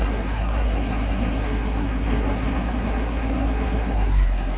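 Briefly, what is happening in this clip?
TYM compact tractor's diesel engine running, its drone swelling and easing several times as the front-loader grapple lifts and sets down a log.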